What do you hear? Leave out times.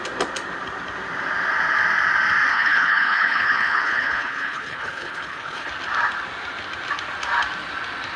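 Steam locomotive sounds on a model railway layout: a steady hiss.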